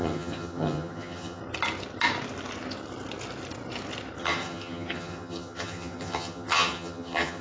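A metal utensil stirring a thick, wet besan batter with chopped vegetables in a glass bowl: soft wet mixing with sharp clinks of the utensil against the glass, a few spread out and several close together near the end.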